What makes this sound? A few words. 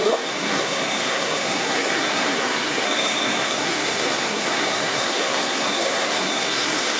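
vacuum cleaner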